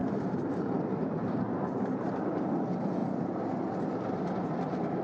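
Ride-on miniature railway train running along its track, a steady rumble.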